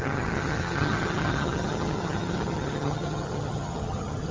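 1989 Ford E-150 Econoline van engine idling steadily, running as it should.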